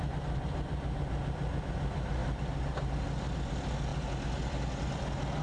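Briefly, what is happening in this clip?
Air-cooled Volkswagen engines of classic Beetles and Type 2 buses running at crawling speed: a steady low drone.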